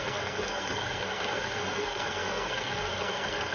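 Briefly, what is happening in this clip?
KitchenAid Ultra Power tilt-head stand mixer running steadily at a constant speed, its motor humming as the beater mixes thick cookie dough in the steel bowl.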